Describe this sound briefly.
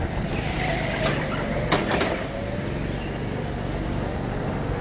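Go-kart heard from the driver's seat while being driven: its motor's pitch rises and falls with the throttle lap after lap, over a steady rush of wind noise on the microphone.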